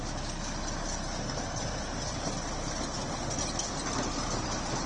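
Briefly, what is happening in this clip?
Deutz-Fahr Agromaxx 4050E tractor's diesel engine running steadily under load as it pulls and powers a round straw baler.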